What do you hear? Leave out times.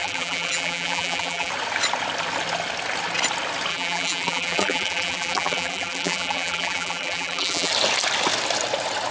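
Small stream trickling steadily.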